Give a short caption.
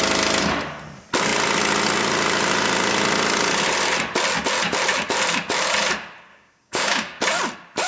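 Pneumatic air hammer driving out the upper control arm's pivot pin on a Chevy 1500 truck.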